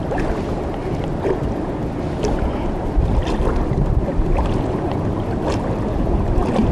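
Water lapping and sloshing against a float tube, with light splashing and a few faint clicks.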